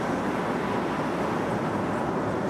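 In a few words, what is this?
vacuum toilet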